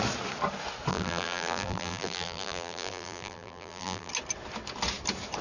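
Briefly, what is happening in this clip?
Scattered clicks, knocks and rustling from someone handling things around a pickup truck.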